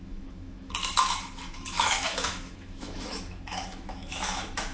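Crab shell cracking and crunching as a whole crab is broken and chewed shell and all: a run of sharp, irregular crunches starting about a second in.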